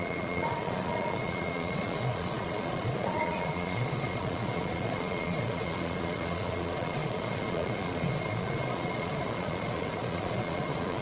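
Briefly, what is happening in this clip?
AOKE DCH-series CNC cardboard cutting table running while it cuts 2 mm E-flute corrugated sheet.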